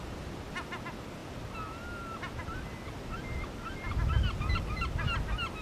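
Gulls calling: a few short yelping notes about a second in, then a run of overlapping calls that rise and fall. A low rumble of wind on the microphone comes in about four seconds in.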